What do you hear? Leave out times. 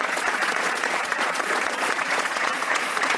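A large audience applauding steadily, a dense, even patter of many hands clapping.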